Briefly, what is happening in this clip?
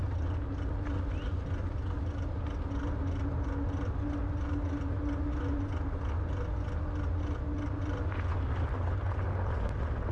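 Steady low rumble of wind buffeting the microphone and fat knobby tyres rolling over the trail, riding a WALLKE X3 Pro fat-tyre electric bike.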